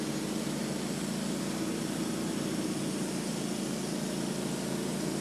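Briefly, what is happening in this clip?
Portable sawmill running steadily at an even pitch while sawing through a large white oak log.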